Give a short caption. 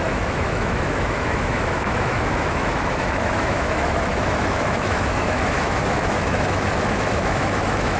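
Steady rush of fountain water.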